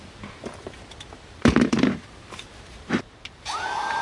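A few knocks and handling thumps, then near the end a small electric motor spins up with a quick rising whine and runs on steadily, like a blower or dryer.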